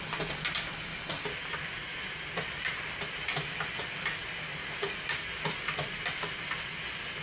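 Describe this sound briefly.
LEGO Technic walking robot running on its electric motor: a steady whir from the motor and plastic gears.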